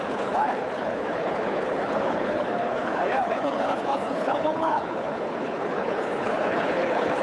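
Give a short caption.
Steady, loud babble of a crowd of spectators and coaches talking and shouting over one another, many voices overlapping with short shouts standing out.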